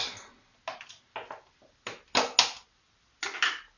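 A series of short clinks and knocks of kitchen utensils and containers being handled, about eight separate hits spread unevenly through the stretch.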